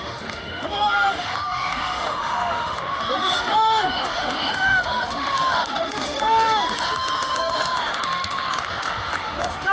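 Trackside spectators shouting and cheering a runner on, many voices overlapping, with the loudest yells about halfway through and again a few seconds later.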